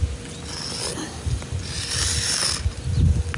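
Sidewalk chalk scraping across pavement in several dry, hissy strokes of half a second to a second each, over a low rumble.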